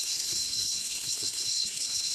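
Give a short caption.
Steady high-pitched chorus of insects trilling in the surrounding tropical forest, with a low uneven rumble of wind on the microphone.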